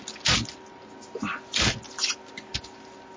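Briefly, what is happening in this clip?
Plastic packaging crinkling and rustling in irregular bursts, with scattered clicks and knocks, as bagged jerseys are handled.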